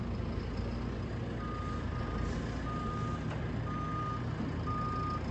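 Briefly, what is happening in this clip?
Telehandler diesel engine running while firewood logs clatter out of its tipped bucket into bulk bags hung on a three-bag loading frame.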